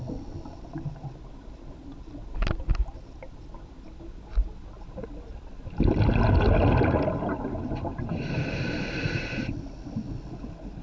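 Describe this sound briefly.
Scuba diver breathing through a regulator underwater.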